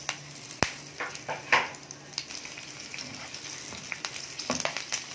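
Slit green chillies frying in hot oil in a pan: a steady sizzle with scattered pops and crackles, one sharp pop about half a second in, while a spatula stirs them.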